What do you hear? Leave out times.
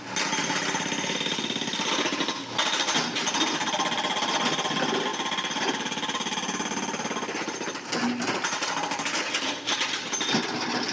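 Hydraulic rock breaker on a SANY crawler excavator hammering quarry stone: a fast, continuous rattle of chisel blows with a few brief breaks.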